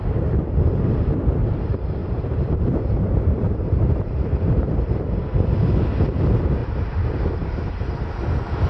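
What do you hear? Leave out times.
Jet aircraft engines rumbling at an airport, with wind buffeting the microphone.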